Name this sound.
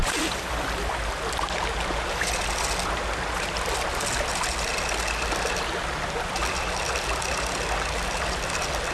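stream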